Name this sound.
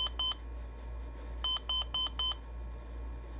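alarm clock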